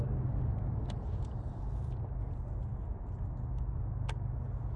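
A steady low rumble with a few sharp clicks, the loudest near the end, from a baitcasting reel being handled through a cast.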